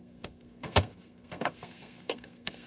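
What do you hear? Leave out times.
Littlest Pet Shop plastic figure and plastic dollhouse parts handled and tapped together.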